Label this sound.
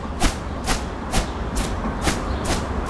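footsteps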